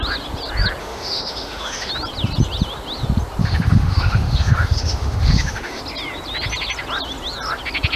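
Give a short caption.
Small songbirds singing in a reed bed, a dense chorus of quick high chirps, whistles and rapid chattering note runs.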